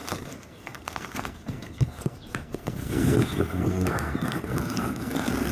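Scissors and hands working a cardboard shipping box open and lifting out its styrofoam insulated liner: scattered sharp clicks and knocks, then a longer stretch of rubbing and scraping in the second half.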